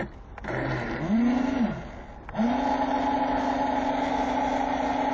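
Battery-powered remote-control airboat's electric fan motor spinning up. It runs up briefly and winds down, then about a second later spins up again and runs at a steady pitch.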